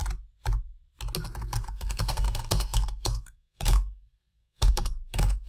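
Typing on a computer keyboard: a few separate keystrokes, then a fast continuous run of keys about a second in, followed by a few more strokes and a short burst near the end.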